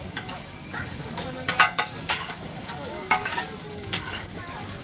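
Okonomiyaki frying on a large flat-top griddle: a steady sizzle, with sharp scrapes and taps of a metal spatula on the hot plate, several of them in the middle.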